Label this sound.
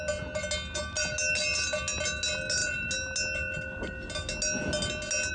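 cowbell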